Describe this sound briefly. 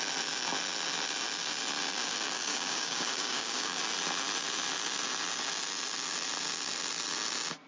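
MIG welding arc running a continuous bead along a seam of a thin steel box.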